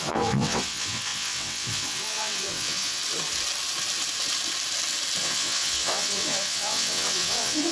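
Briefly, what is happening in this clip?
Food frying and sizzling in a wok, with occasional clanks and scrapes of metal pots and utensils.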